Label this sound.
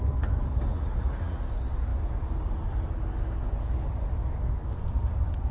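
wind noise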